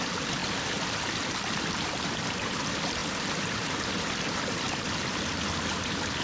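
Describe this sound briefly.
Mountain waterfall spilling down a rock face: a steady, even rushing of falling water with no change.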